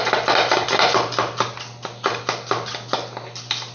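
Rapid clicking taps of a plastic funnel worked in the neck of a plastic bottle to shake loose clogged baking soda, about seven a second at first, then slower and sparser.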